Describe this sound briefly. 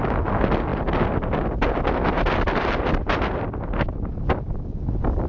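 Strong wind buffeting the camera microphone in irregular gusts.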